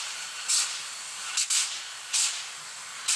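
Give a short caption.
PKP Pt47 steam locomotive working under steam.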